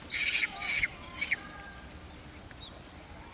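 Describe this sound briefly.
Japanese macaques squealing: a quick run of about five short, shrill squeals.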